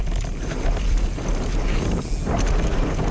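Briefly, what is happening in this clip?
Wind buffeting an action camera's microphone as a mountain bike runs fast downhill, with the constant rumble and rattle of tyres and frame over loose gravel.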